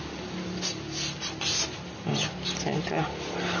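Felt-tip markers on paper: a series of short scratchy strokes as an answer is written and a box is drawn around it.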